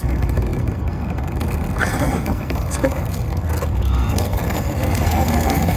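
Plastic wheels of a child's wagon rolling over rough pavement: a steady low rumble that starts suddenly about a third of half a second in and slowly grows louder, with a few faint clicks.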